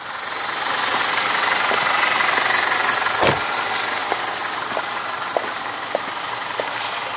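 Car noise rising in from silence, then a single loud thump of a car door shutting about halfway through, followed by high-heeled footsteps clicking at an even walking pace, about one step every half second.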